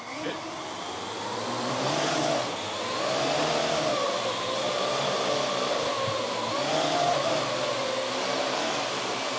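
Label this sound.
drone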